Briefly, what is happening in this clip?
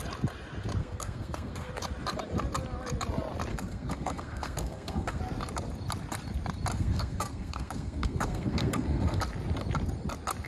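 Thoroughbred mare's hooves clip-clopping on pavement at a walk, a steady even rhythm of hoofbeats.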